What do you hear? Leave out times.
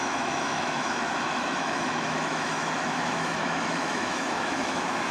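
Boeing 747SP's four jet engines running at taxi power as the airliner rolls past: a steady jet noise with several held high whining tones.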